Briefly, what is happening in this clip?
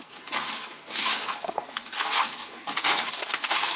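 Footsteps crunching and snapping through dry leaves, twigs and debris.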